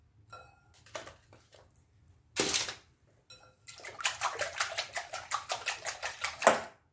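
Eggs being beaten with a pink whisk in a glass mixing bowl: a quick, even run of strokes at about six a second for the last few seconds. There is a louder clatter about two and a half seconds in, before the steady whisking starts.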